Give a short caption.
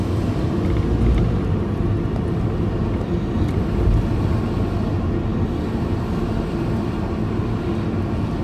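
Vehicle heard from inside, its engine idling with a steady low hum.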